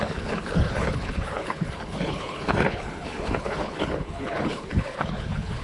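Mountain bike riding over a rough, rutted grass-and-stone singletrack: steady tyre and wind rush with frequent knocks and rattles of the bike over bumps.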